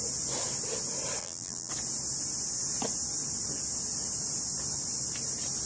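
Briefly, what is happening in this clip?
A steady high hiss with a faint low hum, broken by a few soft knocks and scuffs of a climber's hands and shoes on the rock.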